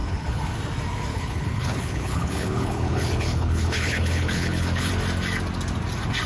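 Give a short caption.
Knife blade scraping scales off a large rohu, a rapid run of short rasping strokes.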